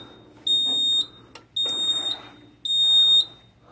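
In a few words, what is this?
fire alarm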